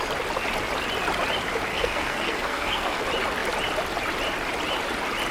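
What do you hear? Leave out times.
Steady rushing of a shallow mountain creek flowing over stones.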